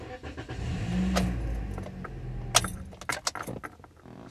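2015 Toyota Corolla S's four-cylinder engine being cranked over by the starter for about three seconds without firing, fuel cut off by the scan tool for a relative compression test. It is followed by a run of clicks and rattles.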